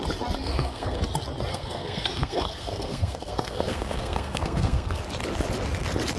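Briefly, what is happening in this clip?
Horses' hooves clip-clopping in an uneven patter as they walk along the road, over a low rumble of outdoor noise on the phone's microphone.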